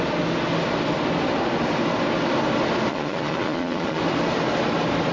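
Steady hum and rushing noise from a large docked car ferry's running machinery and ventilation, even throughout, with a faint low drone under it.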